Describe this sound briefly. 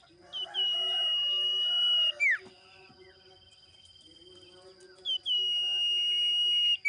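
Common iora (sirtu/cipow) giving its long whistled call.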